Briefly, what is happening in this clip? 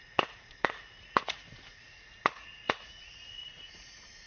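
A machete, driven with a wooden stick, strikes a green bamboo pole to split it lengthwise.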